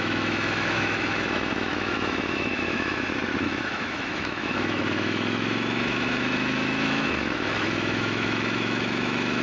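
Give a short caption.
Triumph Scrambler 1200 XC's parallel-twin engine running under way, rising in pitch as it accelerates and dropping back at each gear change, several times over.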